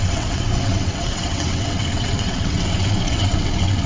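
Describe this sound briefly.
1972 Chevrolet Chevelle's 402 big-block V8 idling steadily.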